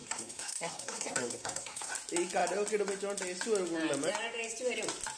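Steel spoon stirring and scraping dried red chillies and mustard seeds in a non-stick kadai, with a light sizzle of the oil tempering and many short clicks of the spoon on the pan. A voice talks over it.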